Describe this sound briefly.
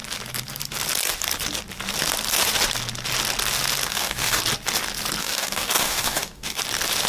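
Thin plastic packaging being crinkled and pulled apart by hands, in long uneven bursts of rustling with short pauses, as a folded T-shirt is unwrapped from its plastic bag.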